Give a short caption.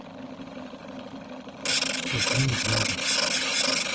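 Sturm BG6017S 70 W drill-bit sharpener running while a drill bit is held against its grinding wheel in a guide hole.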